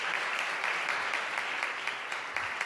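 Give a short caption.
Audience applauding, with sharp individual claps standing out close to the microphone.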